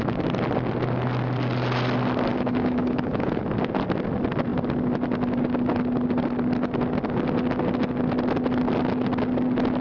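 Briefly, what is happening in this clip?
Electric motor and spinning propeller of a Parkzone Radian Pro RC glider, a steady hum over wind rushing past the camera.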